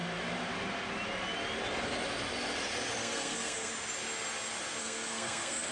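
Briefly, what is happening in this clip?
Green John Deere pulling tractor's diesel engine running hard as it starts a pull with the sled.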